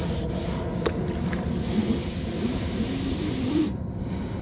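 Steady low rumble of wind on the microphone, with a few faint clicks about a second in.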